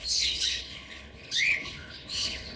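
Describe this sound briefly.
A flock of cockatiels chirping and calling in a stream of short, sharp chirps.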